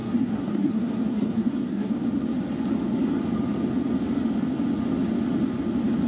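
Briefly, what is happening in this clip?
Waste-oil burner firing a furnace made from an old oil drum, running with a steady, low rushing sound that does not change.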